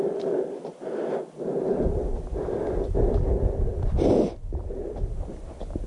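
A hiker's heavy, rhythmic breathing close to the microphone, about two breaths a second, with one louder breath about four seconds in. Wind buffets the microphone with a low rumble from about one and a half seconds in.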